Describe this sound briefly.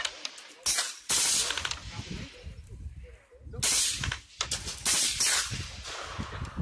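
Suppressed firearms firing repeatedly, single shots and quick strings of several shots, each report ringing out briefly across the range.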